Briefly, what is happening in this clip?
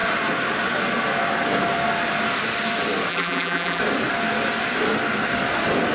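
BR Standard Class 8 Pacific steam locomotive 71000 Duke of Gloucester hissing steam steadily as the train moves past.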